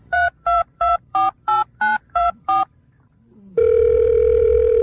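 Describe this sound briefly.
Telephone keypad dialling tones.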